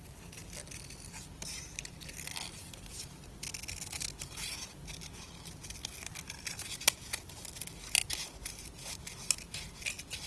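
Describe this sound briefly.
Small craft snips cutting out a paper image: quiet, irregular snips with soft paper handling in between.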